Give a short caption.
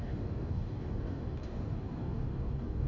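Steady cabin noise of an Airbus A340-300 in flight: an even, low rush of engines and airflow, with a few faint clicks.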